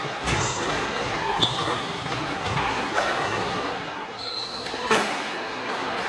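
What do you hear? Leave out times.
Squash rally: the ball smacking off rackets and the court walls in a quick, irregular series of sharp hits, echoing in the enclosed court, with short high squeaks of court shoes on the hardwood floor between shots.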